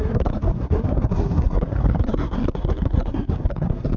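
Gale-force wind, around 40 knots, buffeting the microphone aboard a sailing yacht beating to windward: a loud, low, gusty rumble that never lets up.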